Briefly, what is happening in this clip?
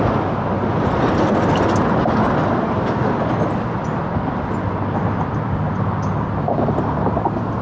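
A car driving.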